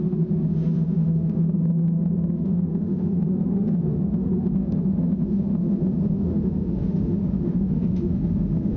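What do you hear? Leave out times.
Airbus A320 cabin during the takeoff roll: jet engines at takeoff power give a loud, steady rumble.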